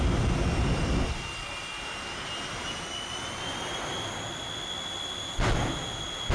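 Jet engine of a jet-powered semi truck running with a steady high whine over a loud rushing exhaust, the whine climbing slightly in pitch about halfway through. Near the end come two sudden loud blasts as flames shoot from its stacks.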